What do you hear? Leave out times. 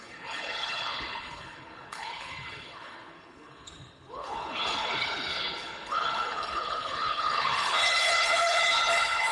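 A handball bouncing on a sports-hall floor amid high-pitched shouts from young players and spectators, echoing in the large hall.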